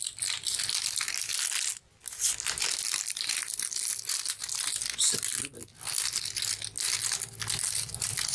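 Thin clear plastic bag crinkling as it is handled and opened around a coiled USB cable. The crackling is dense and uneven, with short breaks about two seconds in and near six seconds.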